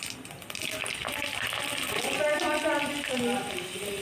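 Cumin seeds and a bay leaf frying in hot oil in an iron kadhai, sizzling, with a spoon clicking and scraping against the pan as it stirs. The sizzle grows louder about a second in. A faint voice is heard in the middle.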